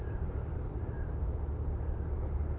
coal freighter shunting and freeing the water way from ice, in front of heating plant Klingenberg, ambience, crows, distant sounds from the power station
(Sony PCM D50, DPA4060)